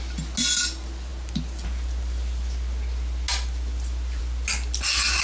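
A few brief clinks and scrapes of utensils against a metal pan, the last group lasting about a second, over a low steady hum that cuts off suddenly near the end.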